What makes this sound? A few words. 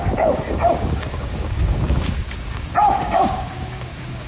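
dog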